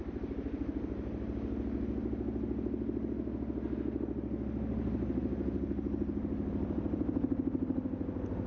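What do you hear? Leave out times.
A steady low engine drone, its pitch drifting slowly up and down.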